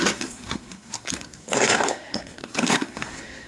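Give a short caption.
Plastic lip gloss and lipstick tubes clicking and clattering against each other and into a plastic organizer tray as they are handled by the handful, in several short bursts.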